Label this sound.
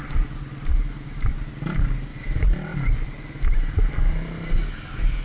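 footsteps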